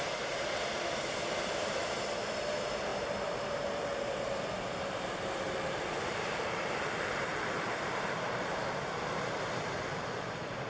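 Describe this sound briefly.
Twin GE CF34 turbofan engines of an Embraer E190 airliner at taxi power.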